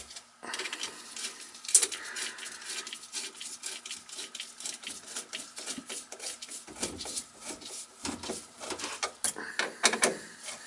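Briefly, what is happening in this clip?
A stainless band clamp on a PVC drain pipe being tightened with a small hand driver: uneven spells of quick clicking and scraping as the worm screw turns.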